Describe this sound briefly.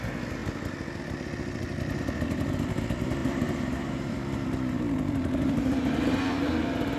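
Enduro dirt bike engine revved in short repeated bursts, the pitch rising and falling each time, as the bike struggles for grip on a muddy climb.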